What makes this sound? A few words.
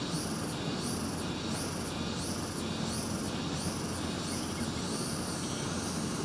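insect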